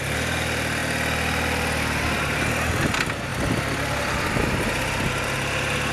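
BMW motorcycle engine pulling away from low speed about half a second in, then running steadily in a low gear.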